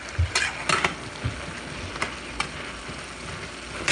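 A spatula stirring and turning vegetables in a stainless-steel pan over a faint sizzle. There are scattered light clicks and scrapes against the pan, and one loud clack near the end.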